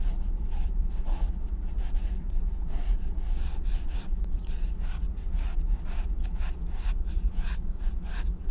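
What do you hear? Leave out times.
Graphite pencil scratching across drawing paper in many short, irregular sketching strokes, over a steady low hum.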